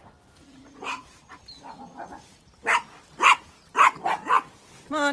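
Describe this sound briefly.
Small sheepdog yapping repeatedly in short, sharp, high-pitched barks, coming in quick runs with brief lulls between them.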